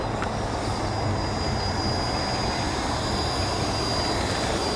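Electric ducted fan of an Arrows Hobby BAE Hawk RC model jet in flight, a steady high whine.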